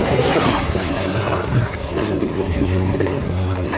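A boat's motor humming steadily over the wash of water, with the hum easing for about a second midway.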